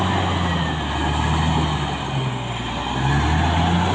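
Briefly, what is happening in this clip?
Caterpillar D6R XL bulldozer's diesel engine running hard, with a high whine above it.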